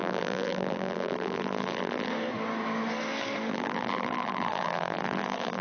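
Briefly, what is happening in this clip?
Nissan S13 drift cars sliding: the engines rev up and drop again and again over continuous tyre squeal.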